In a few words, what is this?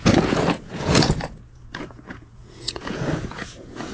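power drill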